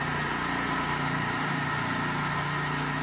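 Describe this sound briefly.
Small engine of a trailer-mounted hot-water pressure-washer rig running steadily, with a steady hum.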